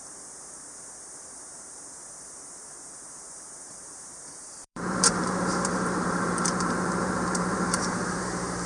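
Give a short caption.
Spliced sound in three parts.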